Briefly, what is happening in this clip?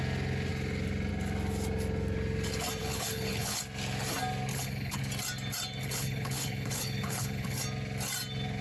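Steel brick trowel scraping and tapping on concrete blockwork and the concrete base.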